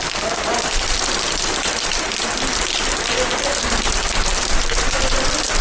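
Heavy rain pouring down on a street: a dense, steady patter with many sharp, close drop hits, growing louder about four and a half seconds in.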